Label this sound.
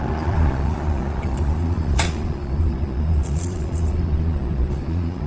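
keys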